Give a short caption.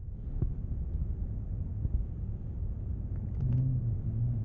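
A domestic cat purring right against the microphone.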